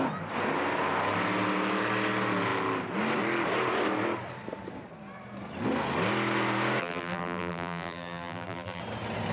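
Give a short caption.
Monster truck engine revving hard in repeated throttle bursts, its pitch climbing and dropping with each one.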